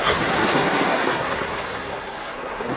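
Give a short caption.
Surf washing on a beach, swelling and easing, with gulls giving many short calls over it.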